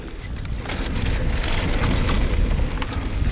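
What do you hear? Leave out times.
Downhill mountain bike ridden fast down a dirt trail: wind buffeting the microphone over a steady rumble of tyres on dirt, with constant rattles and knocks from the bike over bumps.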